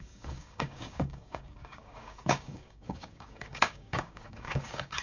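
Cardboard packaging being handled: soft rustling and scraping with scattered clicks and taps, the two sharpest about two and a half and nearly four seconds in, as a boxed item is pulled from its advent calendar compartment.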